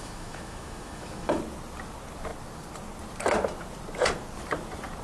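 Four short knocks and clacks of metal, the loudest about three seconds in, as a six-piston Tokico brake caliper is worked off the motorcycle's brake disc.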